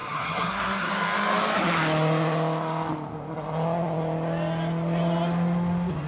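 Rally car engine running hard at high revs as it approaches, its note stepping down about two seconds in and then held steady, with a brief hiss of tyre noise around the same moment.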